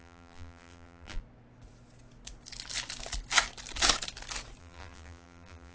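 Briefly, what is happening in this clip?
Foil wrappers of Panini basketball card packs tearing and crinkling.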